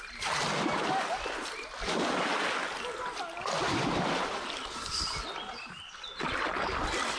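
Stand-up paddleboard paddle strokes in river water: a rough swishing splash swells and fades every second or two.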